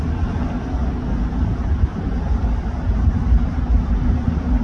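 Bell 206B JetRanger helicopter hovering overhead: the rapid low thudding of its two-blade main rotor over a steady hum from its turbine engine.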